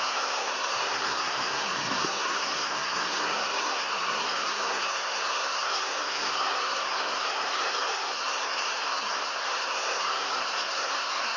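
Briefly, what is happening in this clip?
River water flowing with a steady, even rush.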